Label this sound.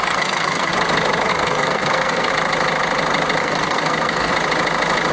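car engine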